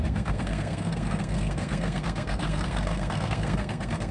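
Powerboat engine idling with a steady low rumble.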